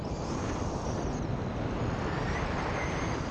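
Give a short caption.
Wind buffeting the camera's microphone as a skydiver descends under an open parachute.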